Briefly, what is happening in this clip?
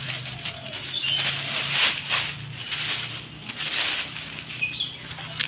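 Thin clear plastic garbage bag crinkling and rustling in irregular bursts as a hand grips and shakes it.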